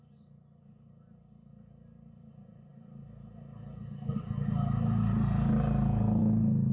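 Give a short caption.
A motorcycle passes along the street.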